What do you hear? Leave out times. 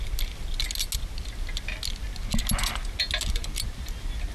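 Metal carabiners and buckles on zip-line harness lanyards clinking irregularly as the webbing straps are gathered and handled.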